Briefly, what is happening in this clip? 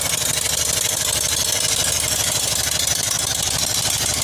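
Petter-type single-cylinder diesel engine running at steady speed, belt-driving an atta chakki flour mill: a fast, even thudding from the engine under a steady high hiss from the mill.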